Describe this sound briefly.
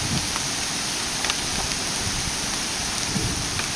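Rain falling steadily on pavement, a continuous hiss with scattered drop ticks.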